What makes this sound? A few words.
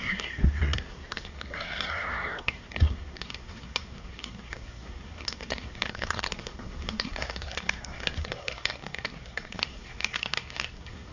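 cats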